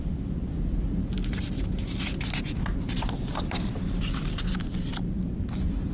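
A page of a large picture book being turned by hand: paper rustling for a few seconds with a few short crackles as the sheet flexes and flips over, starting about a second in and settling by about four and a half seconds in.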